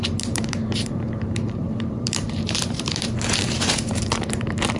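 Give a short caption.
Clear plastic jewelry bags crinkling and rustling as they are handled, in irregular crackles with a few short pauses.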